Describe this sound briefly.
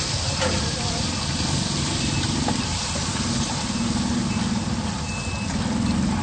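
Hot wok frying at a street-food stall: a steady sizzle over a low rumble, with background voices and a few sharp clicks of utensils.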